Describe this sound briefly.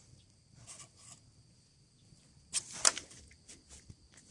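A 19 mm ratchet wrench clicking rapidly as it tightens the nut on a Mercedes E-Class outer tie rod end.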